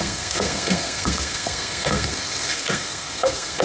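A wooden spatula stirring king prawns frying in masala in a metal pot: a faint steady sizzle under irregular clicks and scrapes of the spatula against the pot, the sharpest knocks near the end.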